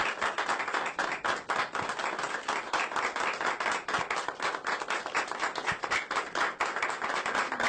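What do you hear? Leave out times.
A small group of people applauding, many hands clapping steadily together.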